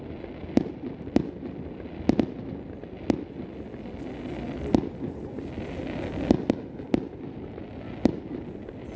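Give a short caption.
Aerial fireworks going off.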